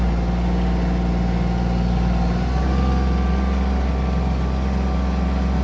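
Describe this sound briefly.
Compact loader tractor's engine running steadily, heard from the driver's seat.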